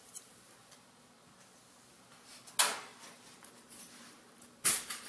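Two sharp knocks, about two seconds apart, of kitchen cabinets being shut, after a few faint clicks over quiet room tone.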